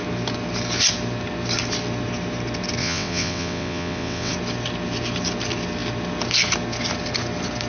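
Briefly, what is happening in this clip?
1993 Donruss baseball cards being handled and flicked through one by one, with a few short sharp snaps of card stock.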